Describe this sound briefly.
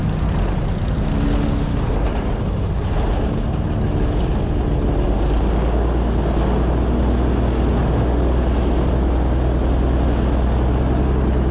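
Airboat engine and propeller running under way, a loud continuous drone. Its pitch rises and falls through the first part.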